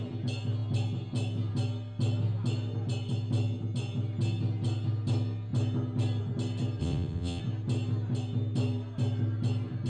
In a small temple, Binaural recordings, Sony PCM D100+ Soundman OKM II
Guanxi Township, Hsinchu County, Taiwan, 24 September 2017, 19:35